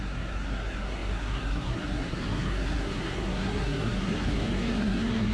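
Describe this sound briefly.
Alstom MP-05 rubber-tyred metro train running, with a steady rumble and hiss.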